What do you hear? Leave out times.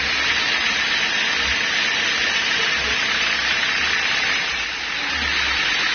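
Steady hiss of sawmill machinery running, with irregular low rumbles underneath.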